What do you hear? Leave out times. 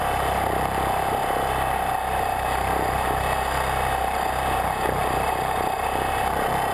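Radio-controlled helicopter's motor and rotor, heard from a camera mounted on the helicopter in flight: a loud, steady whine that holds one pitch.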